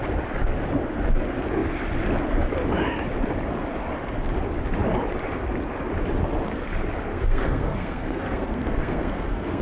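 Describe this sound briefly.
Rushing white water and splashing around a kayak, with wind and spray buffeting the deck-mounted camera's microphone. Several sharp thumps stand out.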